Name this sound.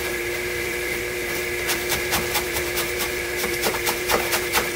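felting needle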